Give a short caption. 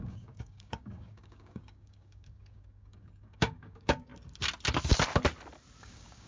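Car tyre rolling onto four full aluminium cans of Mirinda orange soda. A few creaks.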